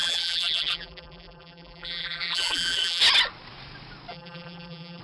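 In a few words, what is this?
whinny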